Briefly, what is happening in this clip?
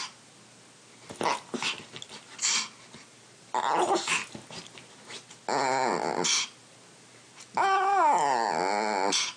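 Pomeranian vocalizing to get her ball thrown.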